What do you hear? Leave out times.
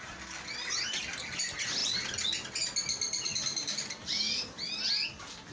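Many small caged birds, canaries and finches, chirping with short high calls.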